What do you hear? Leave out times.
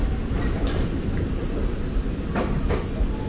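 Nagoya Municipal Subway 3000 series armature-chopper train running, heard from inside the car. A steady heavy rumble of wheels on rail, with scattered sharp clicks from the track.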